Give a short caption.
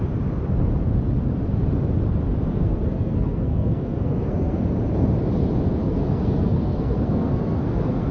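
Ocean surf breaking and washing up a sandy beach as a steady wash of noise, with wind buffeting the microphone.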